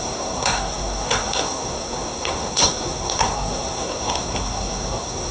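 A handful of faint, sharp clicks and light taps from camera gear being handled and put away. The sharpest click comes about two and a half seconds in.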